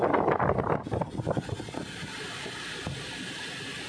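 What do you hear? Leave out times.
Steady hum and hiss inside the cabin of a Toyota SUV with the ignition on, consistent with the engine idling and the ventilation running.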